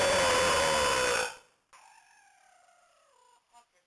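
A person's scream, loud enough to overload the microphone, lasting about a second and a half, then a quieter wail that falls in pitch.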